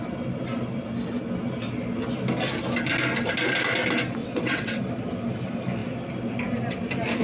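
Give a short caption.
A metal spatula and ladle scraping and clinking against a large iron wok as pointed gourds in mustard gravy are stirred, in irregular strokes with a few louder scrapes.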